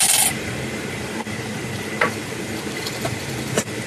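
Quick run of light clicks and rattles from a small plastic bottle of glitter being handled and tipped over a bowl of slime, dying away within half a second; then quiet apart from one sharp click about two seconds in.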